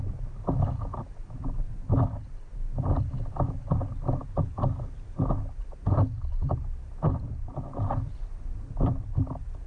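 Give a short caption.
Water slapping and splashing around a stand-up paddleboard on lightly choppy water, with paddle strokes.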